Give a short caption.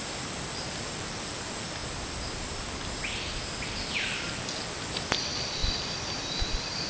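Forest ambience through a camera-trap microphone: a loud steady hiss with a few faint clicks and a short falling call.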